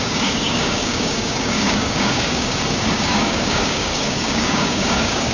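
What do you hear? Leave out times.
Steady, loud din of a running automatic 5-litre paint can body production line: machines and can conveyors running together, with many small clicks mixed into a constant noise.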